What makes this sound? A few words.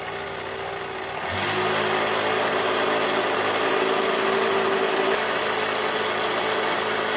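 scroll saw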